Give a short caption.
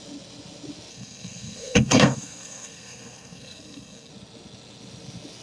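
Wind-up gorilla toy doing backflips on a hard tabletop, its clockwork whirring faintly.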